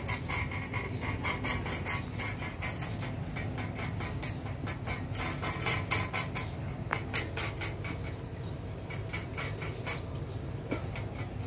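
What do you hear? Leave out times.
Cat lapping milk from a stainless steel bowl: quick, wet, irregular clicks of the tongue in the milk.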